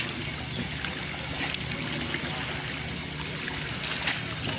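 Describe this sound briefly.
Small evening waves of calm sea water lapping with many little splashes and trickles, and occasional bird chirps.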